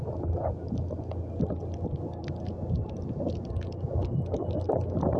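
Motorcycle running along a wet dirt road, with wind buffeting the microphone as it rides. A steady low rumble with many short sharp ticks scattered throughout.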